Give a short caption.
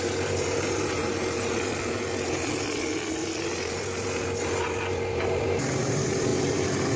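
Air compressor running steadily with a hiss of air, driving a hopper spray gun for textured plaster.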